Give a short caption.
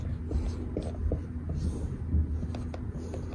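A marker writing on a whiteboard drawing board: faint short scratching strokes and light ticks of the tip on the surface.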